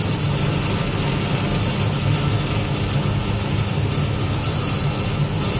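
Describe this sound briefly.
Self-cooking rice noodle extruder running steadily: a constant low mechanical hum with a high hiss over it as the noodles feed out.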